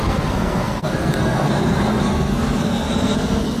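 A loud, steady low rumble.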